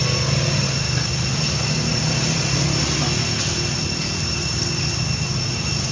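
A steady low engine-like drone that does not change, with a thin high whine held steady above it.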